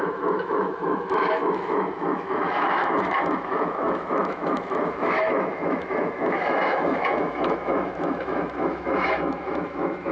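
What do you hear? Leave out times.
Garden-scale model steam locomotive's sound unit chuffing. It starts irregularly.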